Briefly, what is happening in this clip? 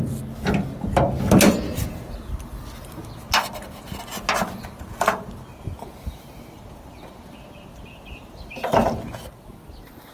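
Keys jangling and turning in a Mazda Miata's door lock.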